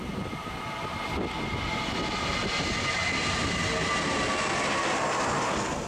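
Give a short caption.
Boeing 767-300ER jet engines at climb power as the airliner flies past and away, over a low rumble. A high fan whine with several tones grows louder and slowly falls in pitch.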